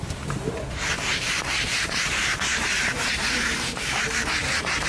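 Whiteboard eraser rubbed back and forth across a whiteboard, wiping off marker writing: a run of scratchy rubbing strokes starting about half a second in.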